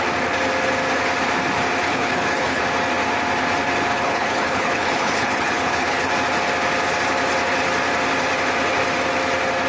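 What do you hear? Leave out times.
Diesel locomotive running along the line, heard from its own side walkway: a steady engine drone with several held whining tones over the rolling noise of the train.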